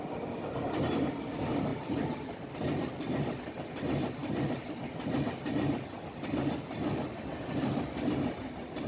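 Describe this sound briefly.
Express passenger train passing at restricted speed, its wheels clattering over rail joints in a steady repeating rhythm.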